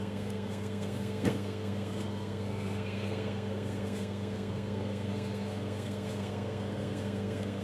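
A steady, faint low hum of a machine or electrical background noise, with one soft click about a second in.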